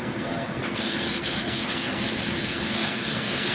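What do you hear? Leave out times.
A Clorox disinfecting wipe rubbing over a Chalk Couture stencil transfer to clean it, heard as scattered scrubbing strokes.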